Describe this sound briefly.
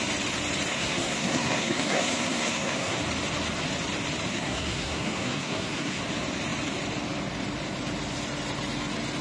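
Conveyor tunnel automatic car wash at work on a car: rotating brushes and water and foam spray over the body make a steady hiss, with a low hum of the wash machinery beneath.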